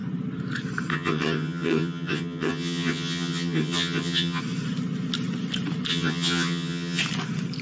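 Hard blue rock candy, little sugar-crystal rocks, being crunched and chewed close to the microphone: a run of irregular sharp cracks and clicks over a steady low hum.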